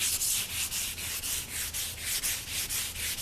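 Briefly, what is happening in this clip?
Hand sanding of a varnished Sitka spruce mast with 320-grit sandpaper.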